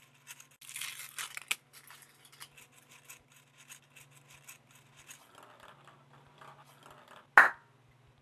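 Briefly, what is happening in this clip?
Foil wrapper of a Kinder Surprise chocolate egg crinkling and tearing in several short bursts as it is peeled off.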